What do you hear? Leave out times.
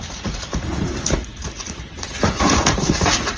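Paper banknotes and plastic binder sleeves rustling softly as cash is handled and tucked into a ring binder, with scattered light taps and clicks.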